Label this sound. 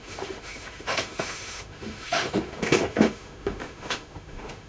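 handling noise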